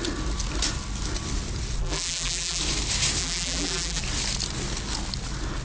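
Dry grass rustling and crinkling under hands unhooking a small trout, with a few faint clicks and a louder rustle about two seconds in.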